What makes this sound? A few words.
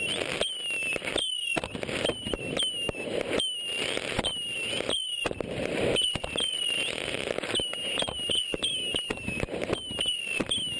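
fireworks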